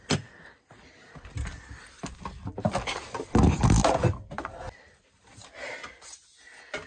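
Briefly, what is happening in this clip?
Clicks, knocks and clattering as someone hurries into a truck camper through its door.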